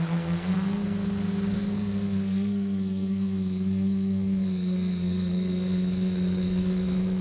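Electric brushless motors and propellers of a HobbyKing SK450 quadcopter in flight, heard from the camera on board: a steady hum with a thin high whine above it. The pitch steps up about half a second in and then holds.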